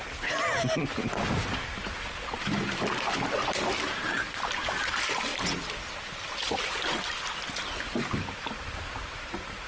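A man laughs briefly about half a second in. After that come faint, scattered knocks and clicks with light water noise from a small jon boat as a fish is played on rod and reel.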